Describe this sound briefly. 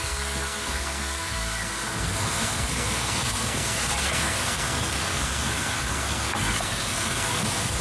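Duck pieces stir-frying in a pan: a steady sizzle, with scattered scrapes and knocks as the meat is stirred and turned.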